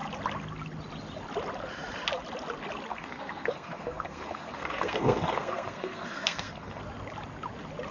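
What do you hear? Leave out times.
Shallow river current running steadily, with irregular small splashes and clicks scattered through it.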